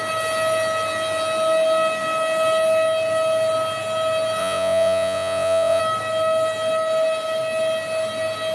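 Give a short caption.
Four-sided planer moulder running with a steady high-pitched whine from its cutter spindles while a wooden board feeds through.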